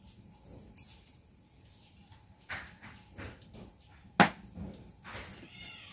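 Scattered light clicks and knocks, the loudest a single sharp click a little past the middle, and a short animal cry that rises and falls in pitch near the end.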